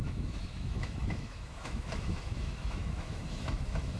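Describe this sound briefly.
Electric train of the 189 series running on the rails.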